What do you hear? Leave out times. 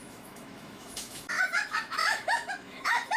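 A woman laughing helplessly while being tickled.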